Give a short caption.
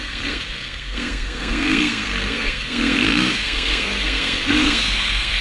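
Dirt bike engine under way on a rough trail, heard from a helmet camera with wind rumble on the microphone.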